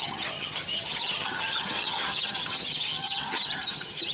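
Small birds chirping: many short, high calls, overlapping and repeating.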